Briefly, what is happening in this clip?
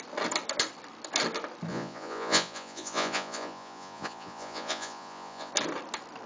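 Lego pinball machine in play: irregular plastic clicks and clacks from the gear-driven Lego flippers being worked and a silver ball knocking about the brick table.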